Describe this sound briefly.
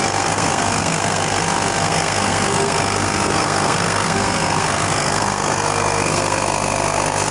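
Laser cutting machine running while it cuts acrylic: a steady machine hum from its fans and pumps.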